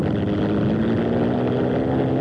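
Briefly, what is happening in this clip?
P-51 Mustang's Merlin V-12 piston engine running with the propeller turning.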